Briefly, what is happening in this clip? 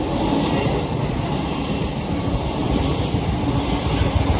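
Loaded container wagons of a freight train rolling past.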